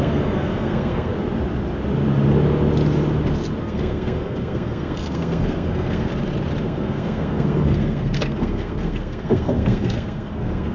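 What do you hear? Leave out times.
Downtown street traffic: the steady noise of vehicle engines and tyres.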